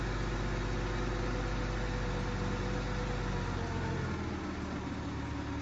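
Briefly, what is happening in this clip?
1948 Willys CJ-2A's four-cylinder flathead engine running steadily while the hydraulic loader raises and lowers its bucket.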